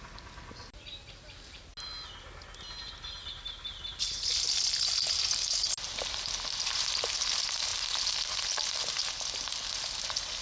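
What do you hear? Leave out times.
Sliced onions frying in hot oil in a kadhai over a wood fire.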